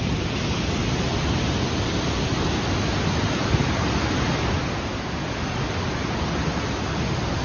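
Waterfall cascading over several rock ledges: a steady rushing of white water.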